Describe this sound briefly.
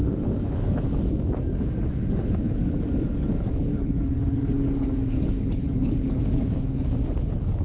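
Sport motorcycle cruising at steady speed: heavy wind rushing over the on-board camera microphone, with the engine's steady hum underneath.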